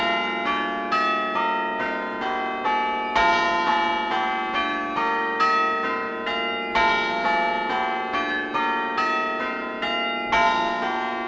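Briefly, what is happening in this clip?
Church tower chime bells ringing in a steady run of strokes, each note ringing on into the next.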